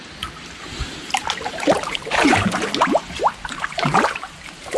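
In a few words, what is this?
mud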